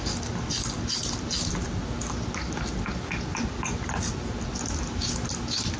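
African grey parrot biting and chewing watermelon flesh with its beak: faint, irregular little crunches and clicks.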